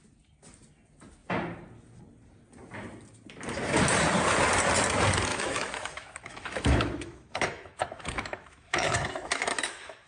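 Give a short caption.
Rattling, rolling and knocking of a manual pallet jack and freight in a box truck's cargo area during unloading, with several sharp bangs.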